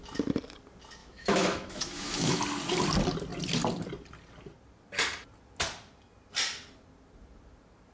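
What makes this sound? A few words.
water tap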